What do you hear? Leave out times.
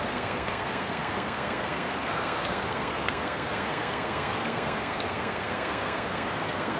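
Steady rain falling, a constant even hiss.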